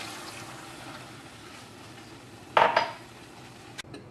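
Water poured into an aluminium pressure cooker over chopped vegetables, splashing against the wooden spatula in the pot. About three seconds in comes one loud metal clank as the lid goes onto the cooker, then a sharp click about a second later.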